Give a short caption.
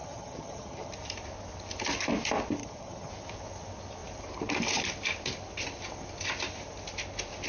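A kitten's claws scrabbling and clicking on a plastic laundry basket as it climbs over the rim, in irregular spells of quick rattling clicks.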